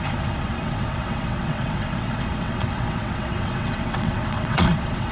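A single sharp metallic pop from the sheet-metal door panel, about four and a half seconds in, as it is pressed and flexed into place, over a steady low background hum.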